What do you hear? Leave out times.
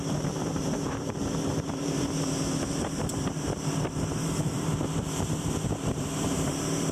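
Mercury outboard motor running steadily at speed, a constant low hum, over the rush of the wake and wind noise on the microphone.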